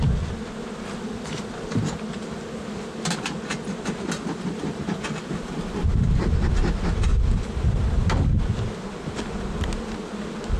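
Honeybees buzzing over the open top of a hive, with a few sharp clicks and knocks from a hive tool against the wooden frames.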